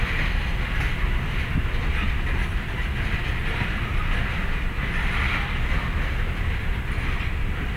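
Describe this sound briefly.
Covered hopper cars of a Norfolk Southern grain train rolling past, a steady rumble and rattle of steel wheels on rail.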